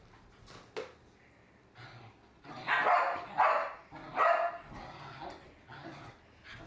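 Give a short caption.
Dogs barking.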